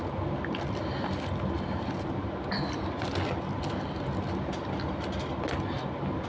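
Eating with bare hands: fingers scooping rice from a glass dish and bringing it to the mouth, with a few small clicks and one sharper click near the end, over a steady low background hum.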